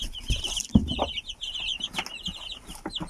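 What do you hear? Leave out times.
Small chicks peeping continuously in quick high chirps, with a mother hen clucking among them and scattered light taps.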